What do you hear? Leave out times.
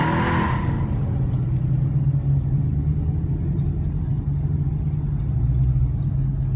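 Low, steady rumble of Dodge Charger V8 engines crawling along in slow traffic, heard from inside a car.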